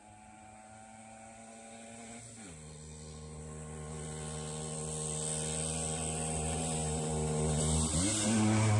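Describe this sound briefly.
Jawa 50 moped's small two-stroke single-cylinder engine approaching under hard throttle, growing steadily louder.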